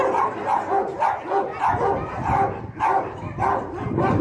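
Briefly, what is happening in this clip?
A pack of dogs barking and yipping, many voices overlapping without a break.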